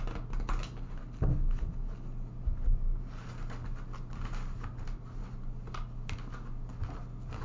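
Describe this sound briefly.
Tarot cards being handled and shuffled by hand: irregular soft taps, knocks and short rustles of the cards, over a faint steady low hum.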